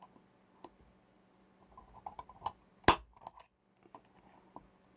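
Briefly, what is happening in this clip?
Small metallic clicks and rattles as a steel L bracket and center punch are positioned on a lawnmower wheel rim.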